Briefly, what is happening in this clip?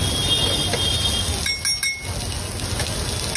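Metal spatula clinking against an iron tawa (griddle).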